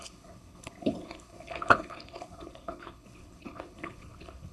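Chewing a mouthful of spaghetti: soft wet mouth sounds and scattered small clicks. In the second half a wooden fork twirls noodles on the plate.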